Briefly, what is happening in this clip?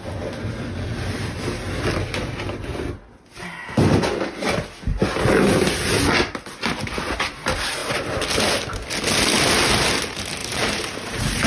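Old sheet linoleum being pulled up off the subfloor by hand and with a hooked floor knife.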